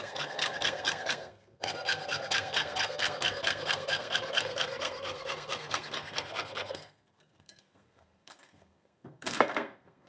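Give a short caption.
Jeweler's saw blade cutting copper sheet in fast, even back-and-forth strokes.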